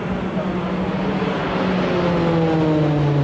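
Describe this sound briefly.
T-6 Texan II turboprop trainer flying past low overhead.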